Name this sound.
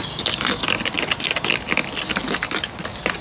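campfire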